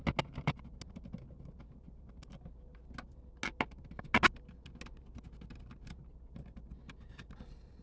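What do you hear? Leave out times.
Irregular small clicks and taps of hands working small screws into a 3D-printed plastic mounting plate.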